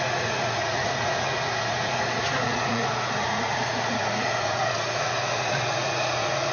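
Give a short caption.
Hand-held hair dryer running steadily, blowing air.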